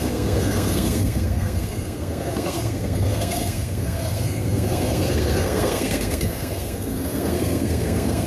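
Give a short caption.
CSX double-stack container train rolling past at close range.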